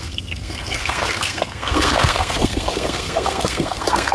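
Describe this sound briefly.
Shallow muddy water splashing and trickling as fish are caught by hand, with irregular sloshes throughout.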